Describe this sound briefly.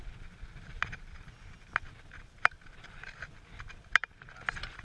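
Giant mountain bike riding fast down a rough dirt and gravel trail: tyres rumbling over the ground, with frequent sharp clicks and rattles from the bike over bumps.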